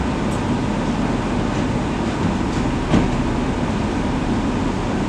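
Steady, even background noise with no words, broken by one short knock about three seconds in.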